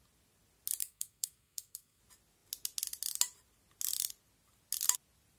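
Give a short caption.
Light clicking and rasping from a disassembled Škoda 120 speedometer mechanism turned by hand: its small gears and odometer number drums ratcheting round, showing the counter still works.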